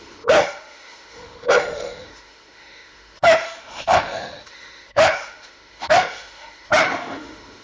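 Dog barking: seven sharp, loud barks spaced about a second apart.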